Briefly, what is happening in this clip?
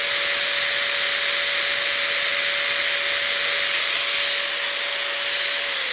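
Metabo 125 mm angle grinder with straight-cut bevel gears and no speed control, its gearbox freshly greased, running free at full speed with a steady whine.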